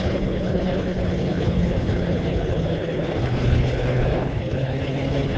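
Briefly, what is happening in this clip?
Kawasaki ZXR400 inline-four engine running at steady revs on the move, under a heavy rush of wind and road noise.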